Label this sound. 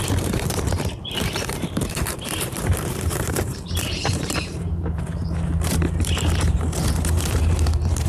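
guinea pig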